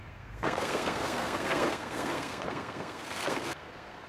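Plastic tarp crinkling and rustling as it is handled and shaken out. It starts about half a second in and cuts off abruptly near the end.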